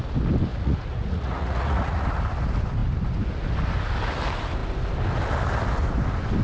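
Wind buffeting the microphone of a camera on a moving skier, a continuous low rumble, with the hiss of skis on groomed snow swelling twice as the skier turns.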